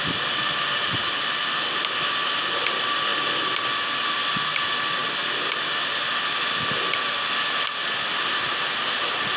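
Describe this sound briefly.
Spark gap Tesla coil powered by microwave oven transformers, firing.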